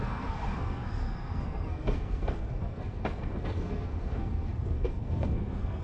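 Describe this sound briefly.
Narrow-gauge steam train running, a steady low rumble with irregular clicks and clacks of the wheels on the track.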